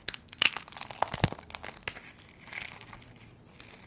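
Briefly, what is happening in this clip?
Eggshells stuffed with dry, unsoaked floral foam being crushed by hand: shell cracking and foam crumbling in three bouts of crunching, each opening with sharp cracks.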